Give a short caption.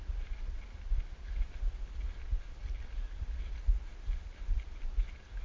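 Running footfalls and wind buffeting on a body-worn camera's microphone while climbing steps on a woodland trail: a low, uneven rumble with irregular thuds.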